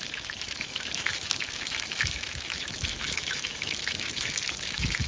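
Wood campfire burning down to coals, crackling and hissing with many small pops, under a pan of oil being heated for deep frying. A few soft low thumps sound under it.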